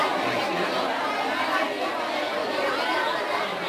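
Several people talking at once in a room: indistinct voices and chatter, with no one voice standing out.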